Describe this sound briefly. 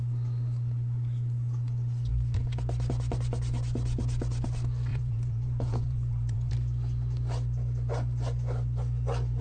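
Mechanical pencil sketching on paper: short, light scratchy strokes coming in runs, over a steady low hum.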